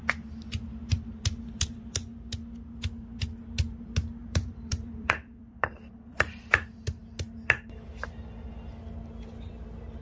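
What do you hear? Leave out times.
Stone roller on a flat grinding stone (sil-batta). First a series of sharp stone-on-stone knocks as the roller is struck down to crush hard dried fish, garlic and chillies.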